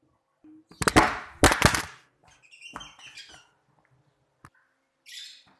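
A phone used as a camera falls over and clatters, with several loud sharp knocks about a second in. Fumbling handling noises and a click follow as it is picked up and stood back up.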